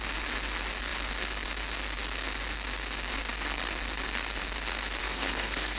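Steady hiss of noise, like static, with a low hum underneath and a few faint crackles a little past five seconds in.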